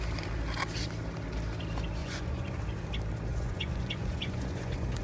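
Small bird chirping from inside its burrow in a sandy bank as it is twisted out on a wire: about five short, high chirps, starting about three seconds in, over a steady low hum.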